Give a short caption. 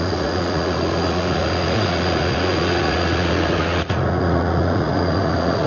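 Heavy diesel engine of a Mitsubishi Fuso 220 PS six-wheel box truck labouring uphill at crawling speed, its pitch rising and falling slowly as it pulls, with the sound breaking off abruptly a few times.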